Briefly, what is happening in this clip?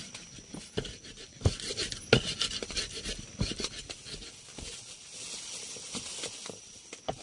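A round stone pestle crushing and grinding red chillies on a wooden grinding plate.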